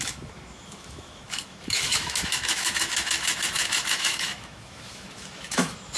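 A shaken cocktail is strained from a metal shaker tin through a fine-mesh strainer into a glass. From about two seconds in, a quick, even metallic rattle of tin, strainer and ice runs for about two and a half seconds at about nine clicks a second. A single knock comes just before the end.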